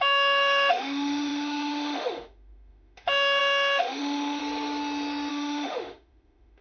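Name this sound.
RC bus motor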